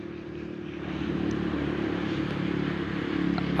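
A motor vehicle's engine running steadily as it passes, growing louder over the first couple of seconds and then holding.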